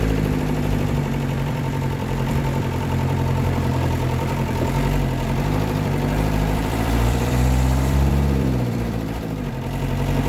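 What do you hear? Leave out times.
Engine of an old 4x4 tour vehicle running as it drives off, heard from inside the vehicle.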